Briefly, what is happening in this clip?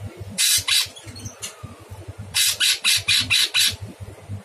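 Caged male leafbird (cucak cungkok) giving loud, harsh, grating calls in short groups: three quick notes.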